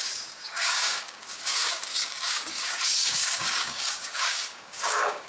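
Bilantan BirdHi plastic bird feeder being handled and tilted, birdseed shifting and rattling in its hopper and plastic parts rubbing, in a string of irregular scratchy rasps.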